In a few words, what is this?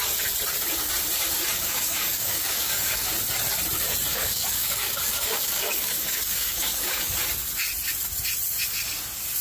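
hose spray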